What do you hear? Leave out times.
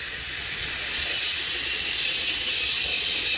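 Handheld angle grinder with its disc cutting into a metal pipe: a loud, steady, high hiss.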